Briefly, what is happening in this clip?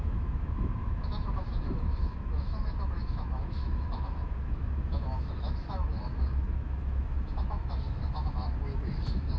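Shinkansen bullet train running at speed, a steady low rumble of wheels on rail heard from inside the carriage.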